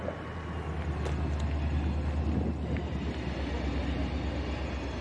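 Distant diesel freight train running: a low engine drone that grows louder about half a second in and then holds, with a couple of faint clicks.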